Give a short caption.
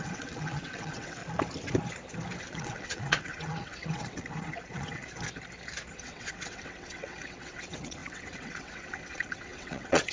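Kitchen knife peeling a green plantain over a steel sink: quiet scraping and cutting with a few scattered clicks and taps.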